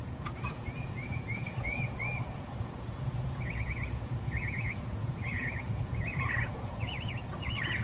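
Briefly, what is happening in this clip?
Small birds chirping faintly outside, in quick groups of short high chirps scattered throughout, over a steady low hum.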